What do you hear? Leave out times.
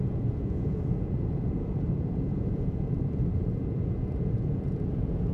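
A car driving at a steady speed on a highway: continuous low road and engine rumble with no change in pace.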